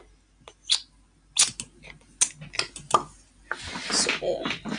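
A run of sharp, separate clicks from a computer mouse being clicked, with a short breathy rush of noise about four seconds in.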